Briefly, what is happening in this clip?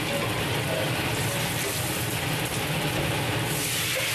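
Oil and onion slices sizzling in a hot skillet over a gas burner.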